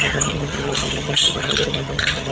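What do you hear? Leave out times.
A person biting and chewing a slice of hot cherry pepper: faint, irregular crunching clicks.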